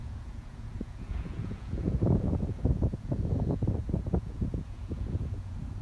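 Irregular low rumble and rustle of wind and handling noise on a handheld camera's microphone as the camera is moved, starting about one and a half seconds in and easing off near the end.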